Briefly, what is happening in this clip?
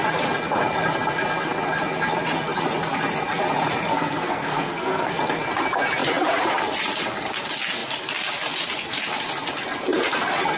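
Water splashing as a person bathes, pouring water over the head and body, with several sharper splashes along the way.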